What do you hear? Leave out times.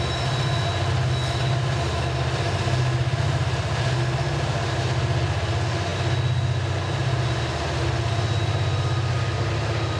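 Loaded coal train rolling past.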